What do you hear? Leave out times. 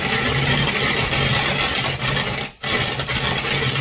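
Coffee beans crunching and scraping as they are ground in a hand-cranked Tupperware Master System grater with a coarse-cut cone. It is a steady gritty grinding, broken by about six short pauses as the handle is turned in spurts.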